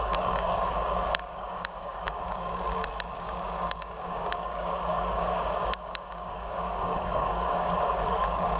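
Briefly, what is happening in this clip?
Wind buffeting the microphone of a camera mounted on a moving road bicycle, over a steady hum of tyres rolling on asphalt. A few sharp clicks break through now and then, and the rumble dips in level several times.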